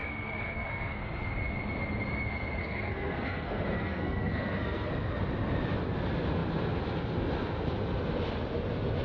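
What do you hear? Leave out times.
Boeing VC-25A (747-200) jet on landing approach: the steady rush of its four General Electric CF6 turbofans.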